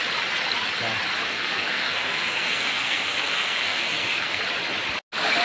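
Stream water rushing over sloping rock slabs at a small waterfall, a steady even rush, cut off for a split second near the end.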